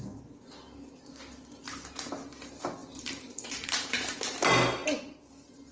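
Plastic wrap crinkling and crackling as it is peeled off a ball of fufu, in a series of short sharp crackles with a louder knock about four and a half seconds in.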